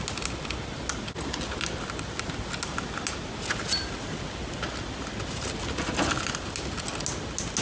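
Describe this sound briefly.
Budgie feeding with its head in a stainless steel bowl: faint, quick, irregular clicks and taps of its beak working the seeds against the metal.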